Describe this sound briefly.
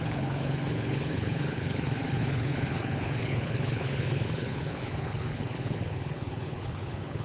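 Steady low engine rumble from a motor vehicle, holding at one level.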